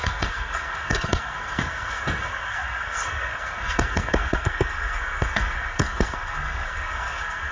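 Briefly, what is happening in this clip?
Typing on a computer keyboard.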